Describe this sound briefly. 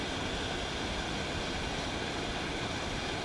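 Steady rush of river water pouring over a low stone weir.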